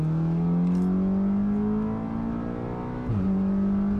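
Audi S3's turbocharged 2.0-litre four-cylinder, fitted with an EQT Vortex XL big turbo and running an E85 tune, pulling hard at full throttle, heard from inside the cabin. The revs climb steadily, drop sharply on an upshift about three seconds in, then start climbing again.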